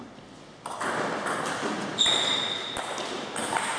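Table tennis doubles play on a wooden floor as a rally ends: quiet at first, then a sudden burst of noise about a second in. About two seconds in comes a high ringing ping lasting under a second, with a few light thuds and another short high sound near the end.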